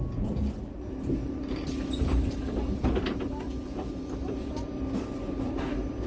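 MAN Lion's City NL253 Hybrid city bus running, a steady hum with scattered rattles and clicks.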